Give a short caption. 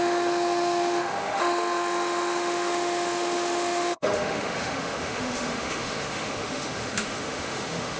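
MBJ99 marble and granite edge polishing machine running.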